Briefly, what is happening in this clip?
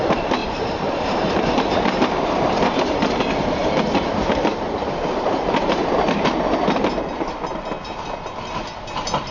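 Narrow-gauge steam train, former Alaska Railroad 152 and its coaches, running past with many clicks from the wheels on the rails.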